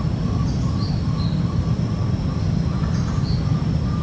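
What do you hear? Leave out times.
Hill partridge (puyuh gonggong) calling.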